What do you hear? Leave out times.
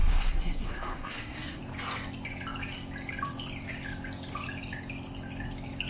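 Aquarium air bubbler: a stream of bubbles gurgling and popping in quick, irregular drips over a steady low hum.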